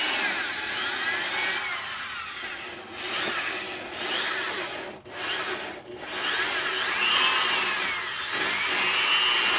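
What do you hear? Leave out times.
A wire brush spun by a handheld power tool scrubbing corrosion out of the bearing bore of a Maytag Neptune washer's outer tub. It runs in several short bursts.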